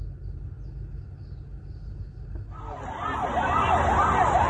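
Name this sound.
siren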